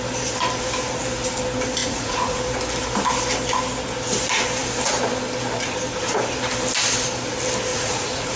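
Scattered light clicks and taps of cables and plastic plugs being handled and bundled against a printer's plastic case, with one sharper click about six and a half seconds in. A faint steady hum sits underneath.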